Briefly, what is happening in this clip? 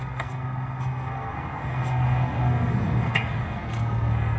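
Metal clinks and taps of a cotter pin being fitted into the lower ball joint stud of a Toyota Tacoma, with a few sharp clinks late on, over a steady low hum.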